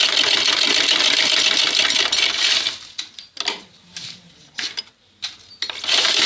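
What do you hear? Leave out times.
Sewing machine stitching through buckram-lined fabric in two runs.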